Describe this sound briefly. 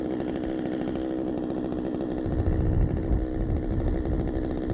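An old Stihl 200T top-handle two-stroke chainsaw pull-started: a few short pulls.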